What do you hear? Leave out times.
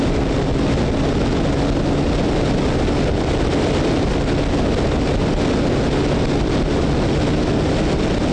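Honda CBR900RR Fireblade's inline-four engine pulling steadily as the bike speeds up from about 40 to 90 km/h, heard through a helmet-mounted camera microphone with loud wind rush over it.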